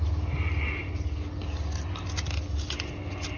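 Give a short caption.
Crackling and rustling of a backing film being peeled off the adhesive tape of a rubber front-lip strip as it is handled and pressed onto a car's front bumper. It comes as scattered small clicks and crinkles over a faint steady hum.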